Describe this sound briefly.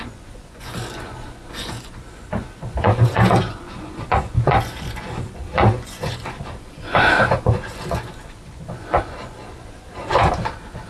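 Threaded inserts being wound into a plywood plate with a hex key, held square under a drill press chuck: an irregular run of clicks and short scrapes.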